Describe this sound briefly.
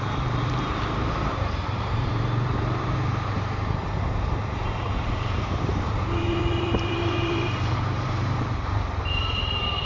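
TVS Apache motorcycle engine running steadily while riding through city traffic, heard from the rider's seat.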